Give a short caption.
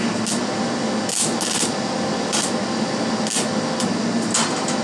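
Irregular sharp clicks and taps of a welding gun and steel being handled between welds, over a steady low hum.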